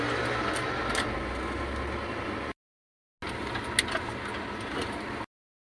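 Vehicle engine running with a steady low rumble and no voices, cutting twice to dead silence, with a small click about 3.5 seconds in.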